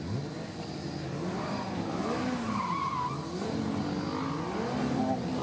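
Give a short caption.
Student formula race car engine revving, its pitch climbing and dropping again and again.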